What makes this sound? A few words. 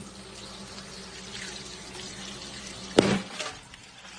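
water tap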